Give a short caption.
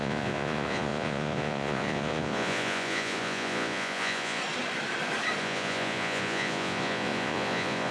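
Freight train of covered hopper grain cars rolling past, wheels clattering steadily over the rails, with a grade-crossing bell dinging at an even pace.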